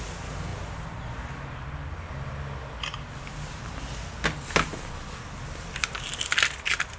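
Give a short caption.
Small plastic clicks and clatter from a clear plastic compartment box being handled.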